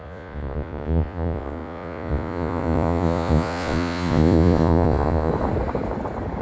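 Distant twin turbofan engines of a Cessna Citation Bravo business jet running, a steady hum half buried under wind buffeting the microphone in gusts. The wind swells about three and a half to four and a half seconds in.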